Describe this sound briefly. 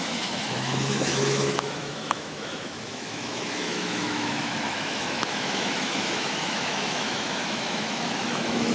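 Cars passing on a rain-soaked street, their tyres hissing through the water in long swells, with faint engine hum and scattered sharp clicks.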